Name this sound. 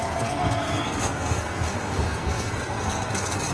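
light rail train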